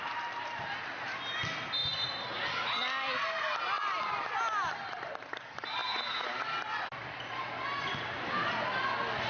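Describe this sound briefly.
Indoor volleyball play in a gymnasium: the ball being struck and hitting the floor at intervals, under the constant calling and chatter of many players and spectators, echoing in the hall.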